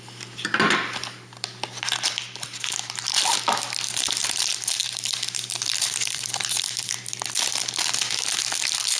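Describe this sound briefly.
Foil trading-card pack wrapper being crinkled and torn open by hand.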